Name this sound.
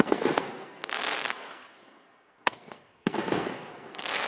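firework cake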